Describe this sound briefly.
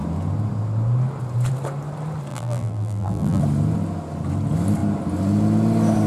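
Modified 4x4 off-road competition vehicle's engine revving hard.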